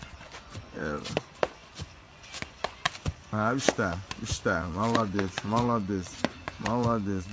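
Sharp, irregular slaps of gloved hands striking a concrete path during explosive push-ups, several a second. From about three and a half seconds in, a man's voice urges him on with long drawn-out calls.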